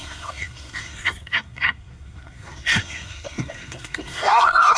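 Three short, quacking bird calls in quick succession about one and a half seconds in, then a girl laughing loudly near the end as the bird follows at her heels.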